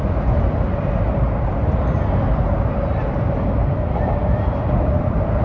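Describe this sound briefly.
Steady drone of road traffic, with a faint hum running through it and no breaks or distinct events.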